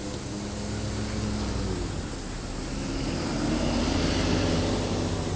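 A vehicle rumbling past with a low engine-like hum, swelling to its loudest about three and a half to four and a half seconds in and then easing off a little.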